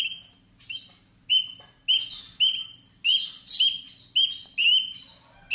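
Spiderhunter (pijantung) nestling chirping: short, sharp, high chirps repeated about twice a second, the begging calls of a chick ready to be fed.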